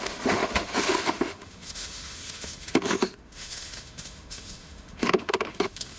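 Nails clinking and rattling in a metal canister as it is handled, in three short bursts.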